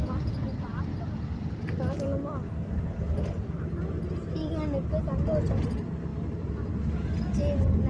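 A bus running on the road, heard from inside the cabin as a steady low rumble of engine and road noise, with people's voices talking over it.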